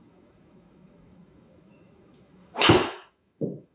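Cobra King SpeedZone driver striking a Titleist Pro V1x golf ball on a full swing: one loud, sharp impact near the end, followed about half a second later by a softer, duller thud.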